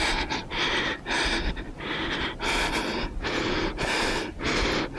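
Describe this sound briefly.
A hiker's heavy breathing close to the microphone.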